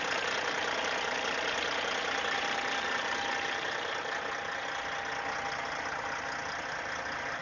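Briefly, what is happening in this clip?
International semi-truck's Caterpillar diesel engine idling steadily, heard close up at the open engine bay.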